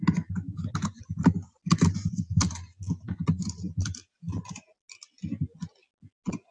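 Typing on a computer keyboard: a rapid run of key clicks that thins out to a few scattered keystrokes about four and a half seconds in.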